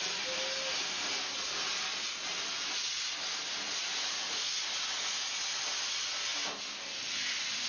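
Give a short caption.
Cutting torch burning through steel plate.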